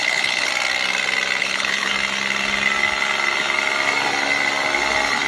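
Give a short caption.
Miniature toy tractor's small motor and gears running with a steady whir and a high, constant whine.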